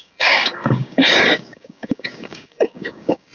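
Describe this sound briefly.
Choppy, breaking-up audio from a lagging Instagram Live stream.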